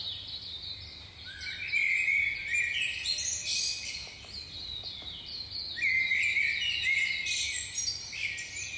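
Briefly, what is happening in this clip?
Birdsong.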